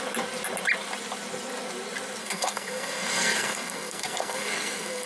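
Beans sizzling in a nonstick frying pan while a metal fork clicks and scrapes against the pan as they are tossed, with a brief squeak on the loudest click about half a second in. The sizzle swells for a moment about three seconds in.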